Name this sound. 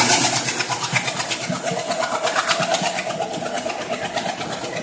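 train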